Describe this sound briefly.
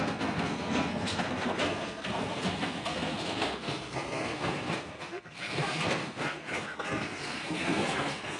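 A front-loading washing machine spins with a large stone in its drum. The stone hammers and rattles around inside in a steady loud clatter of repeated heavy bangs as the machine shakes itself apart.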